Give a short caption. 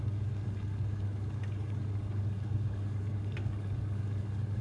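A metal spoon clinking now and then against a clay tajine as juices are spooned over the simmering potatoes, over a steady low hum.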